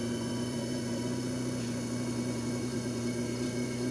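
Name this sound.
disc repair machine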